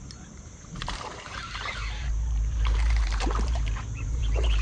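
Water splashing and sloshing from a hooked smallmouth bass being fought and reeled in on a spinning rod, in irregular splashes starting about a second in, with a low rumble underneath from about two seconds in.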